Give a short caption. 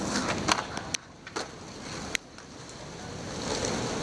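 Skateboard wheels rolling over wet asphalt, a hissing rumble that grows louder several times and drops off sharply, with a few sharp clacks of the board.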